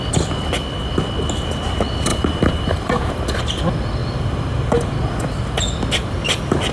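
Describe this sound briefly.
Tennis rallies on a hard court: irregular sharp pops of racket strings striking the ball, some close and some fainter from the far end, and the ball bouncing between strokes.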